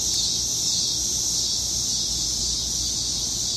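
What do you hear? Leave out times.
A steady, high chorus of insects with a fast, even pulsing. A few faint clicks come from a lock pick being worked in a small camlock cylinder.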